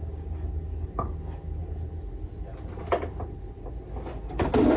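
Handling of a hard-shell guitar case as an electric guitar is lifted out of it: a few faint clicks, then a sharp knock near the end, over a steady low room hum.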